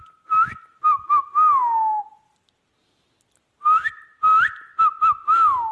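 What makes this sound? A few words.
parrot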